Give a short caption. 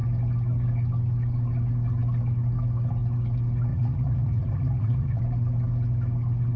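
Aquarium water and filter heard from underwater inside the tank: a steady low hum with constant churning, crackling water noise over it, unchanging throughout.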